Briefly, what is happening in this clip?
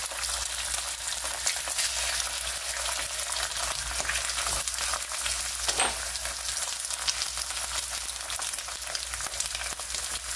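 Sausage patties and melted butter sizzling in an electric skillet.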